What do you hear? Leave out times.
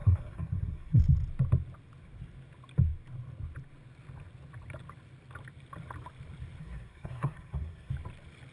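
River whitewater rushing and splashing around a whitewater kayak, picked up from the boat's own deck, with paddle strokes and water slapping the hull.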